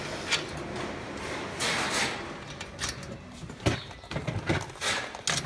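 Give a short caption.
Metal parts of a wheelbarrow clanking and clicking as they are fitted and bolted together.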